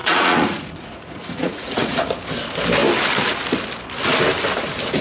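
Cardboard box and packing material rustling and crackling as parts are unpacked: a loud rustle a moment in, then irregular crinkling and handling noise.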